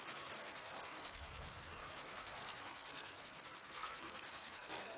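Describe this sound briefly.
Grasshopper stridulating: a continuous high-pitched rasp of very fast pulses.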